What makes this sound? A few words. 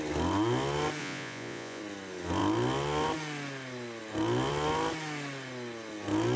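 brush cutter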